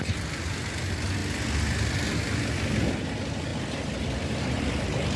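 Heavy truck engine idling: a steady low rumble.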